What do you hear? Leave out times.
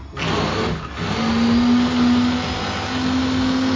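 Electric hand blender blending pancake batter in a bowl.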